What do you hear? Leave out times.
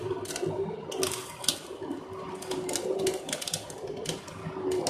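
Hand-held stick blender running in a glass jug, puréeing sugar-macerated cherries in their syrup, with frequent clicks and crackles as pieces of fruit hit the blade.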